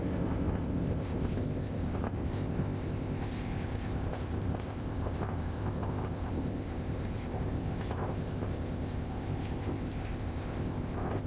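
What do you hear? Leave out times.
Wind buffeting the microphone of a moving motorbike, a steady loud rush, with a faint engine note drifting slightly in pitch beneath it.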